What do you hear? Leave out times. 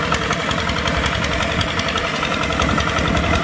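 Kubota tractor's diesel engine running while plowing.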